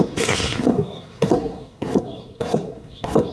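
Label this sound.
knife chopping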